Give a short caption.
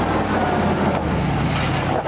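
Old 1950s Ford 4x4 pickup's engine pulling the truck up a rocky dirt trail, heard from inside the cab, with knocks and rattles from the truck bouncing over rocks.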